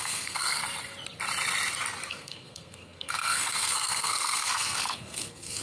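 A battery-powered 4x4 RC rock crawler toy car's electric motor and plastic gearbox whirring as it drives over dirt, in four bursts with short pauses between as the throttle is worked.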